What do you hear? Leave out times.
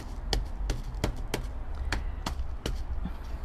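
An ink pad dabbed straight onto a textured paper page on a tabletop.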